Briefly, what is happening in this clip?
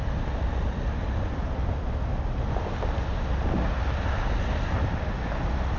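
Steady wind buffeting on the microphone over the running noise of a car being driven, with no change in level.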